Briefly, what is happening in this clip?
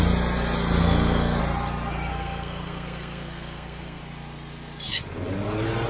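Wright stand-on zero-turn mower's engine idling.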